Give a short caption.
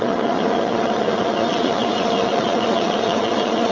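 A milling cutter spinning and cutting into a cast iron cylinder head around a valve guide.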